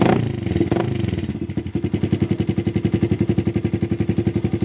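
Motorcycle engine exhausting through a newly installed SC Project aftermarket silencer. Just after starting it briefly revs and drops back, then settles into a steady idle with a quick, even exhaust pulse.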